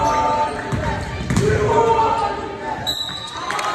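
A basketball bouncing on a hardwood gym floor during play, amid shouting voices of players and spectators in the gymnasium.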